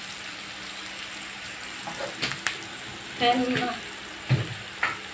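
Chopped onions and yellow and green capsicum frying in oil in a pan: a steady sizzle. In the second half a wooden spatula knocks and scrapes against the pan several times.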